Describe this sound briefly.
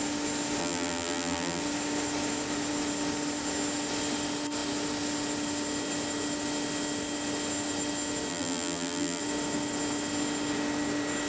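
Tyrolit Hydrostress SK-SD diamond wire saw running, its diamond wire cutting through a concrete silo wall. A steady machine whine at one constant pitch over a hiss, with no breaks.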